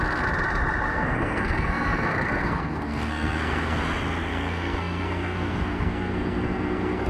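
Small motorcycle riding along at speed, with wind rushing over the microphone and the engine running underneath. About two and a half seconds in, the wind noise eases and a steady engine drone comes through for several seconds before the rush returns.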